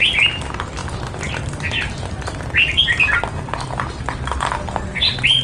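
A bird calling in short, clear chirping notes, given in little groups of two or three about every two to three seconds.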